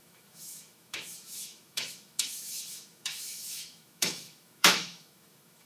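Chalk writing on a blackboard: about seven quick strokes, each a sharp tap followed by a short scratch, the last one the loudest.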